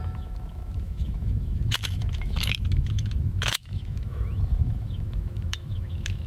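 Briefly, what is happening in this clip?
A semi-automatic pistol being worked through a malfunction drill after a dead trigger. There are sharp clacks of the slide being racked and the magazine dropped and reseated.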